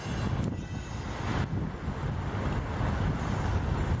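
Airbus A380-861's four Engine Alliance GP7200 turbofans making a steady low rumble as the airliner comes in on final approach with its gear down.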